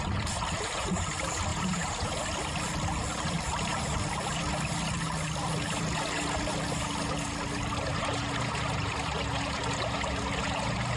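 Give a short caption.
Shallow stream running over a stony bed: a steady rush and trickle of water.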